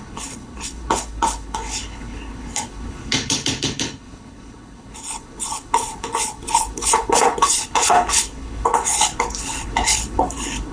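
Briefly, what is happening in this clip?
Metal spoon scraping and knocking against a stainless steel bowl as blended cocoyam paste is scraped out into a pot. Irregular scrapes and clinks.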